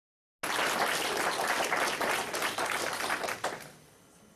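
Audience applauding, cutting in abruptly after a brief dead silence and dying away after about three seconds.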